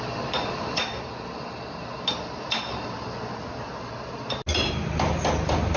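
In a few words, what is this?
hammer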